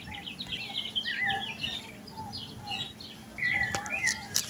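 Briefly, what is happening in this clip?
Several small birds chirping faintly, with many short, overlapping calls all through, over a low steady hum and a few sharp clicks.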